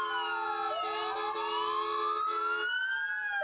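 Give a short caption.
Several fire engines' sirens sounding together: a fast warbling yelp, slow rising-and-falling wails and a two-note hi-lo tone overlapping.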